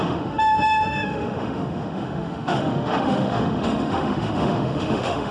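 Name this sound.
subway train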